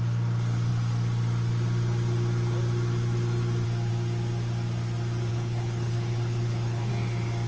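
Ford Ranger pickup engine idling steadily, a low, even drone, running on peanut oil in place of engine oil and a quart low.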